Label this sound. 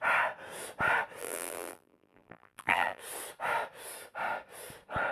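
panting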